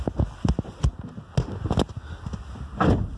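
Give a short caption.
Irregular knocks and bumps.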